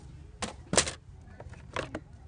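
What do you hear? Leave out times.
Framed wall signs being handled on a store shelf: a run of sharp clacks and knocks of hard frames.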